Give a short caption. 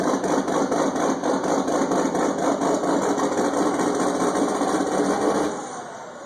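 John Deere 4640's turbocharged six-cylinder diesel running just after start-up, first at raised revs.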